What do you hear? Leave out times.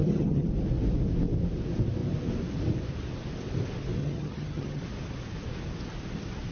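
A long roll of thunder over steady rain.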